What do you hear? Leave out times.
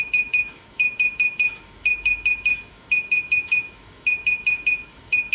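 DJI Inspire 1 remote controller beeping during a firmware update.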